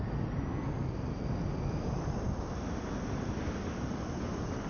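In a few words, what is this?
wind noise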